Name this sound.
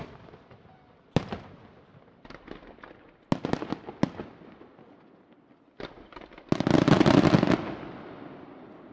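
fireworks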